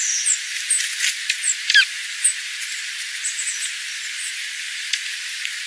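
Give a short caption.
Scattered short high chirps and chip notes of small songbirds.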